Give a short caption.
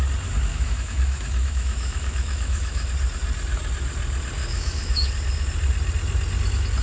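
Low, steady vehicle engine rumble, as of an off-road truck crawling slowly.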